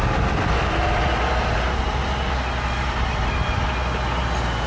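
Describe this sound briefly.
Diesel engines of a mini bulldozer and dump trucks working: a steady low rumble, with the engine note rising and falling now and then.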